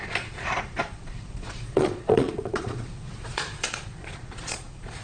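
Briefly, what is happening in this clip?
Plastic bottles handled on a workbench: a cap screwed back onto a lacquer bottle, bottles picked up and set down, and the cap of a plastic smokeless powder bottle twisted off. A string of short clicks and knocks.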